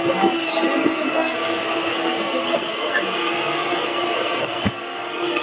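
Electric hand mixer running steadily at one speed, its beaters churning thick oatmeal cookie dough in a stainless steel bowl, with a steady motor whine and a sharp knock about four and a half seconds in.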